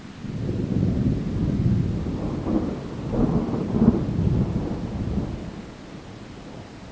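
Distant thunder rolling: a low rumble that swells about half a second in, peaks over the next few seconds, then slowly dies away.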